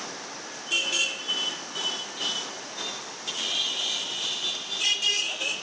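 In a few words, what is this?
road traffic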